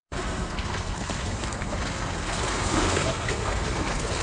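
Silent at first, then about a third of a second in a steady rushing sea ambience cuts in: water washing among the concrete tetrapods of a breakwater, with a low rumble underneath.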